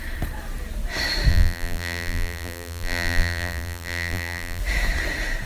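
A person breathing quickly in and out, about one breath a second, each breath a short hiss, with a few faint taps underneath.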